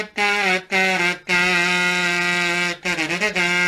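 Kazumpet, a brass kazoo shaped like a small trumpet, buzzed to a hummed tune: a few short notes, then a long held note, a brief wavering bend, and another held note.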